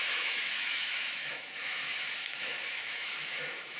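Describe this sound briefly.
Narrow-gauge steam locomotive hissing steam from its open cylinder drain cocks.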